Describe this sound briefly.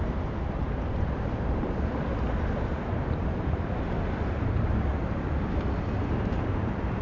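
Steady city street ambience, mostly a low traffic rumble from cars on a busy square.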